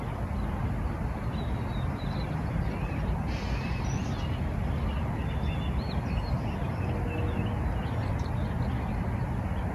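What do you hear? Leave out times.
Steady low outdoor rumble with birds calling here and there.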